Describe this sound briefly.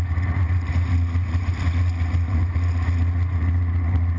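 Sea-Doo GTX jet ski engine running steadily at cruising speed.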